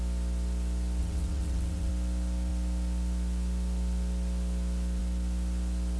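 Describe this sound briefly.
Steady electrical mains hum with a stack of even overtones, under a constant hiss of tape noise, on an otherwise silent soundtrack.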